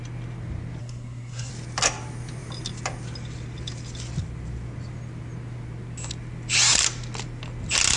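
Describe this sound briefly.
Tools at work on the bolts of a truck's front differential.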